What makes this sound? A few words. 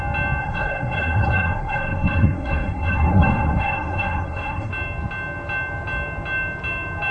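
crossing bell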